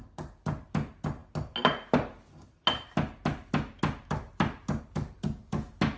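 Stone mortar and pestle pounding, a steady run of sharp knocks about three a second, with a brief pause a little before halfway.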